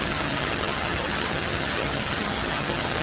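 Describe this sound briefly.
Steady, loud rush of water from a waterfall close by, a drop of almost 100 feet.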